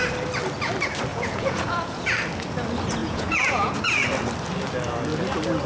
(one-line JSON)
{"title": "Knossos Ruins, Crete - crows", "date": "2012-09-28 14:09:00", "description": "crows and other birds chatting in the trees, visitors approaching", "latitude": "35.30", "longitude": "25.16", "altitude": "99", "timezone": "Europe/Athens"}